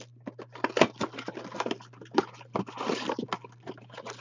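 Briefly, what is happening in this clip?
Clear plastic shrink-wrap crinkling and tearing as it is stripped off a Panini Prizm basketball blaster box.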